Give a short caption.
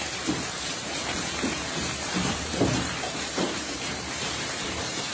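Hailstorm: hailstones pelting the ground and nearby surfaces in a dense, steady hiss scattered with many sharp individual strikes.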